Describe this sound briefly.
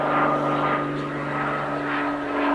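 Piper PA-28RT-201T Turbo Arrow IV's turbocharged six-cylinder engine and propeller running at takeoff power.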